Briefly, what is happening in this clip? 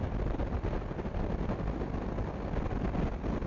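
Wind rushing over the action camera's microphone on a Yamaha R15 V3 motorcycle riding at speed, with engine and road noise underneath.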